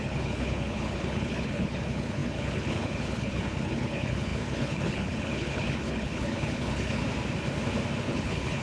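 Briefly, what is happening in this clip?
Interior of a Taiwan Railways Fu-Hsing class passenger coach running along the line: the steady rumble of the wheels on the rails, heard from inside the cabin.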